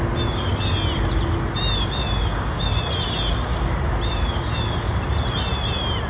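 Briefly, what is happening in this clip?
Nature ambience: birds chirping over and over in short falling calls, coming in bunches, over a steady, high, pulsing insect chorus and a low rumble.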